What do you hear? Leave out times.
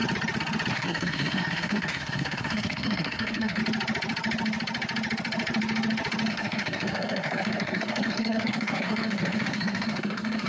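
Kirloskar Varsha single-cylinder air-cooled diesel engine running steadily. The mechanic has diagnosed a worn-out cylinder bore and piston.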